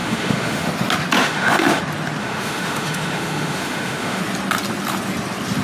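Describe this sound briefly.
Skateboard wheels rolling on concrete.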